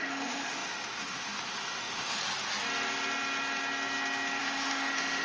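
Sound-equipped model Union Pacific diesel locomotive sounding its horn, a multi-tone chord from its speaker: a short blast at the start, then one long blast of about three seconds starting about halfway through. Beneath it, the steady running noise of the model train on its track.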